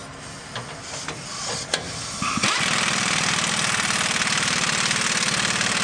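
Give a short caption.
Pneumatic (air) wrench running on the bottom bolts of a snowplow mounting bracket, drawing the kit up tight. It fires in a few short bursts.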